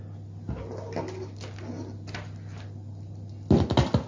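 A steady low electrical hum from a wireless microphone system playing through a portable speaker, with faint rustles. Near the end comes a sharp, loud knock and handling noise as the microphone transmitter is picked up.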